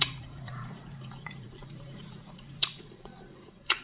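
Eating bakso meatball soup: three sharp, wet clicks from chewing and from the wooden spoon and fork working in the broth, over a steady low hum.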